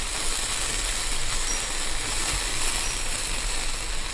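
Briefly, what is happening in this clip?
Whole quail roasting over hot embers, their fat sizzling and hissing steadily where flames flare on the skin.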